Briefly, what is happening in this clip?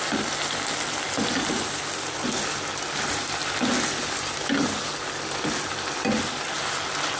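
Minced pork and vegetables sizzling in a nonstick wok as a wooden spatula stirs them, scraping and knocking against the pan now and then.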